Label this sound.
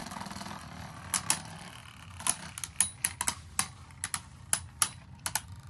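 spinning top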